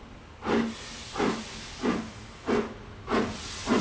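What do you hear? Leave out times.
Steam locomotive pulling away under power.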